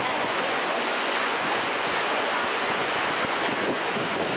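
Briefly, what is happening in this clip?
Whitewater rapids rushing steadily around an inflatable raft: muddy river water churning over rocks in a continuous, even wash.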